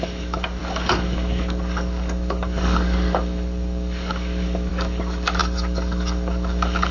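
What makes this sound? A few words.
handling noise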